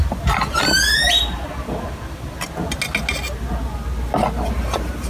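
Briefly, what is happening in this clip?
Hands working potting soil and handling a terracotta pot: soft scrapes, rustles and small taps.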